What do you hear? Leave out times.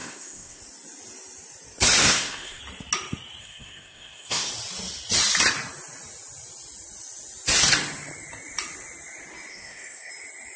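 Automatic rotary tube filling and sealing machine running.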